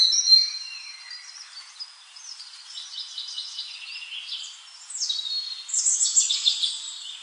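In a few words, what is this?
bird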